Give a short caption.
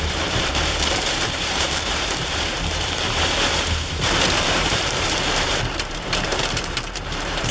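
Torrential rain drumming on a car's roof and windshield, heard from inside the car as a loud, steady hiss.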